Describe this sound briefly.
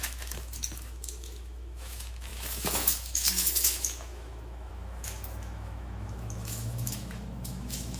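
Things being handled and moved about: scattered light knocks and rustling.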